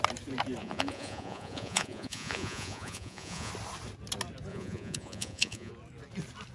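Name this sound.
magazine loading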